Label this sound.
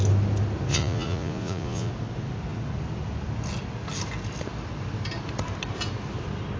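ratchet wrench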